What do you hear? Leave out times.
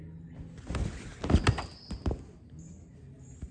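Short, falling bird-like chirps repeated in two runs.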